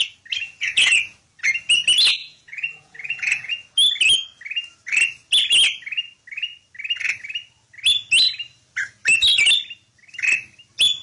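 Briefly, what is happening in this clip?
A noisy chorus of ruby-throated bulbuls (kutilang emas) giving quick, chattering chirps in rapid overlapping series. This is a lure (pikat) recording used to draw wild birds down.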